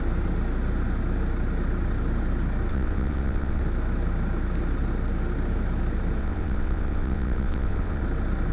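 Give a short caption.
A steady, unchanging low rumble like an idling engine, with no separate sounds standing out.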